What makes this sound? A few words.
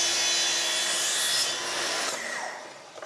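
track saw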